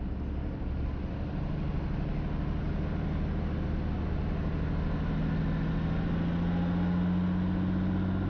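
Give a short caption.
Mack Granite dump truck with a pup trailer driving off.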